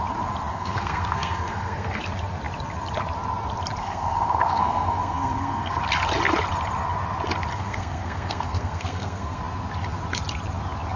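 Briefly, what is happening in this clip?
Hands groping through shallow muddy water: scattered small splashes, sloshing and squelching of wet mud.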